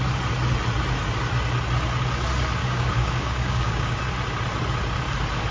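Pickup truck's engine running steadily at low revs as it crawls slowly over a muddy bank, a constant low hum with no revving.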